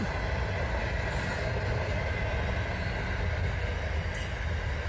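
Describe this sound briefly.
Long container freight train passing close by.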